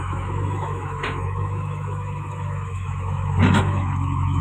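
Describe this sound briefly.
JCB backhoe loader's diesel engine running steadily while its rear bucket digs in a pit of earth, with a few sharp knocks scattered through.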